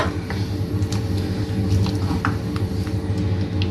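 Silicone spatula folding chopped fruit into thick custard in a bowl: soft, faint squelching with a few light ticks, over a steady low hum.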